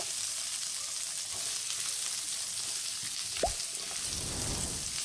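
Diced green bell pepper and onion sizzling as they sauté in a nonstick frying pan, in the fat left from frying chicken, while a silicone spatula stirs them. There is one short knock about two-thirds of the way through, and the stirring grows louder shortly after.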